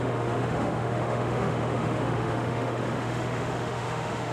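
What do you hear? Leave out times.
A light aircraft's propeller engine running steadily on the ground: a constant low hum with the rush of the propeller's airflow over it.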